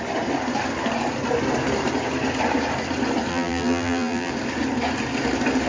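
Bath tap running steadily into a filling bathtub: an even gush of water.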